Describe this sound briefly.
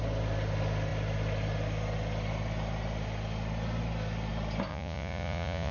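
Compact tractor's engine running steadily at an even speed while its front loader works.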